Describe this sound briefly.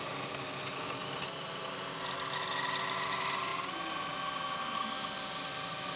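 Power drill spinning a square wooden stick through a chisel-blade dowel jig, the chisel shaving it into a round dowel.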